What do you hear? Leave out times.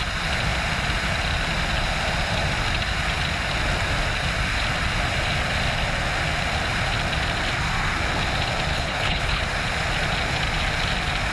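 Steady, loud rush of freefall wind buffeting the camera's microphone.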